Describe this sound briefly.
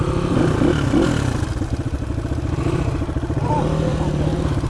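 Dirt bike engine running steadily at a fairly even speed while the bike rolls down a rough, narrow dirt path.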